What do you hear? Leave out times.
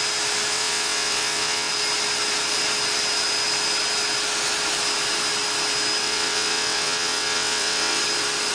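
Electric drill with a paddle mixer stirring liquid in a plastic drum.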